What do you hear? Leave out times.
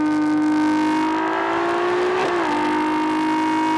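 Ferrari Daytona SP3's 6.5-litre naturally aspirated V12 running under load.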